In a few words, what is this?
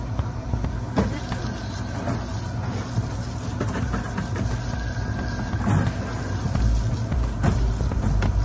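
hose spray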